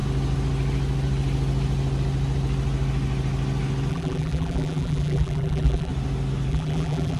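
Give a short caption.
Helicopter in flight heard from inside the cabin: a loud, steady drone of engine and rotor noise over a constant low hum.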